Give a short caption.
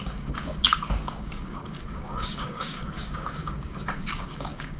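Close-up chewing of chicken kottu, with irregular wet mouth clicks and smacks, a few louder than the rest, while fingers pick through the food on the plate.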